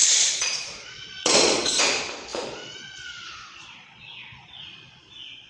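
Hard knocks and clatter of small support pieces being set down and pressed against a granite slab's edge strip. There are two loud strokes, one at the start and one a little under one and a half seconds in, with lighter ones around them, then only faint sounds.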